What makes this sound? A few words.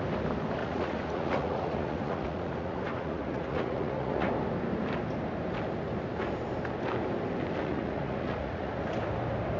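wind noise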